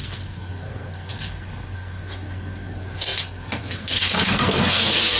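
Handling noise from a spinning rod being worked hand over hand: a few sharp isolated clicks, then about a second and a half of louder rustling and rubbing with small clicks near the end.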